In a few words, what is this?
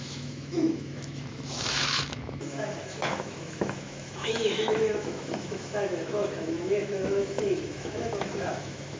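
pouring rice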